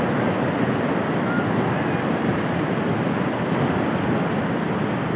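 Fast, muddy floodwater of a swollen river rushing with a steady, even roar of noise.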